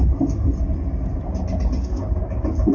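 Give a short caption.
Steady low rumble with scattered clicks and knocks inside a railway carriage, like a train carriage running on the rails.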